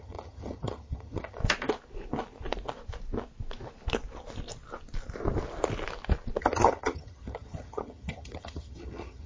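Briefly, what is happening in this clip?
Close-up crunching and chewing of an almond croissant.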